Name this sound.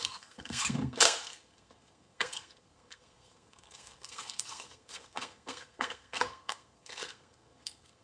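food packaging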